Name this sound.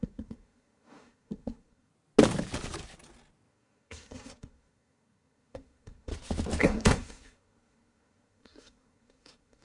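cardboard box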